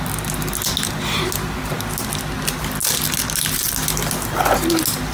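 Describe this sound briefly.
Fingernails scratching at and peeling the paper sticker seal off a small plastic capsule toy egg, with scattered light clicks and taps of the plastic.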